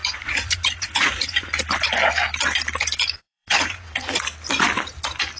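Short-handled hand hoes chopping into dry, cloddy soil, with irregular clicks and crunches of the blades and clods as garlic cloves are planted. The sound cuts out briefly about halfway through.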